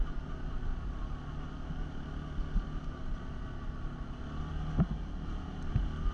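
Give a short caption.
ATV (quad bike) engine running steadily under way, heard from on board, with wind on the microphone.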